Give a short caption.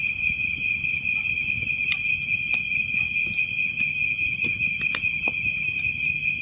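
A steady high-pitched chorus of night insects such as crickets, trilling without a break. A few faint crackles come from a small wood fire.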